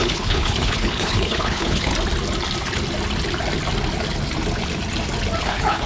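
Steady outdoor ambience of a wet, snow-covered city street: an even wash of noise with no single sound standing out.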